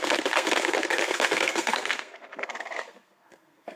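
Numbered raffle chips rattling inside a plastic box shaken by hand: a dense clatter for about two and a half seconds that thins out and stops.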